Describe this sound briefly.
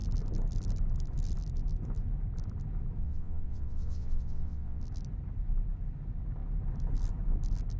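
Car driving on a dirt and gravel track, heard from inside the cabin: a steady low rumble of engine and tyres, with frequent crackling ticks of gravel under the tyres.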